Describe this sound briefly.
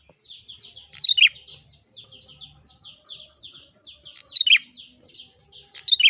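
A prenjak, a small caged songbird, calling steadily.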